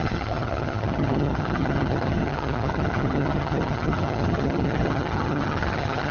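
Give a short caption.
AH-64E Apache attack helicopter in flight.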